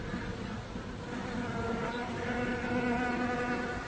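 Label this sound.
bee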